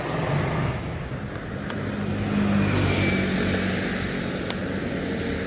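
KTM Duke motorcycle's single-cylinder engine running as the bike moves off slowly, its note rising and getting louder about one and a half to two and a half seconds in, then easing back.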